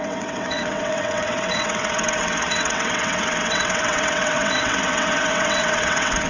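Old film projector running: a steady mechanical whirr with a rapid flutter and a faint tick about once a second, cutting off abruptly near the end.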